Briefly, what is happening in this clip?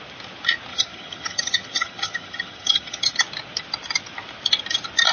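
Raindrops striking a hard surface close to the microphone.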